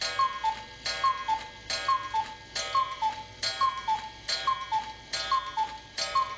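Chalet-style cuckoo clock calling, counting out the hour: a two-note cuckoo, high note then lower note, repeated about eight times at a little more than one call a second, each call opening with a sharp click.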